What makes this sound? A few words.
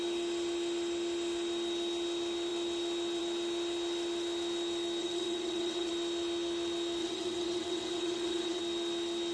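pressure washer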